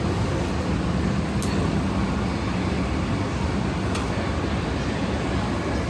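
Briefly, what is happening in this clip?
Steady low rumble of airport apron noise (aircraft and ground-service vehicles) heard from inside the terminal through the window glass.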